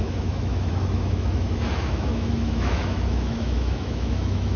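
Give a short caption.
JNR Class 8620 steam locomotive standing with steam hissing steadily from a pipe beside its chimney over a low rumble and a faint hum.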